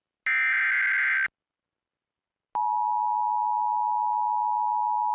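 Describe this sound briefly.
Emergency Alert System activation tones.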